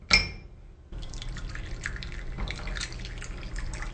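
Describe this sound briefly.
Two sharp clinks of crockery on a stainless steel drainboard.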